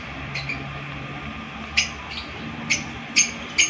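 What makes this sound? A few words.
lovebird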